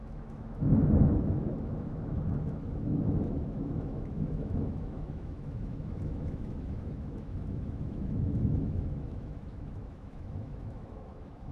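Thunderstorm: steady rain with a sudden clap of thunder about half a second in. The thunder rolls on in low rumbles that swell again twice and slowly die away.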